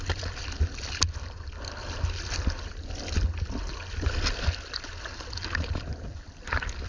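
Seawater sloshing and splashing around a surfboard as it is paddled through small chop, with many irregular splashes and a low rumble of water buffeting a camera at the waterline.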